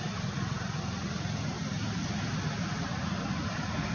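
Steady background noise: a low rumble with a fainter hiss above it, without any clear calls or knocks.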